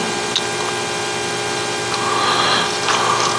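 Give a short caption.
Small plastic and metal RC axle parts handled and pushed together, giving a few light clicks and taps.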